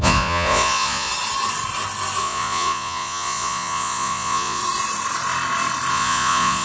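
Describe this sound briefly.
Corded DeWalt handheld circular saw cutting through a sheet of plywood.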